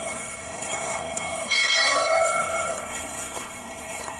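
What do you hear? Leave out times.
Backpack brush cutter running steadily while cutting light grass, with scattered ticks from the blade.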